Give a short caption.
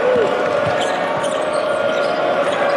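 Live basketball arena sound: a basketball being dribbled on the hardwood court over a steady crowd murmur.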